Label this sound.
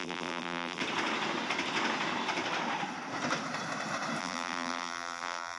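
train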